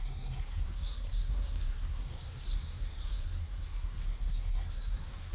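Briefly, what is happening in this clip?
Small birds chirping: many short, high, falling calls, repeated throughout, over a low steady rumble.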